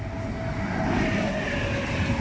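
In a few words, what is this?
passing train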